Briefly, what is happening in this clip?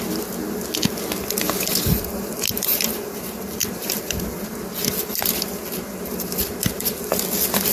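Honeybees buzzing in a steady hum around an exposed wild comb, with scattered sharp clicks and crackles.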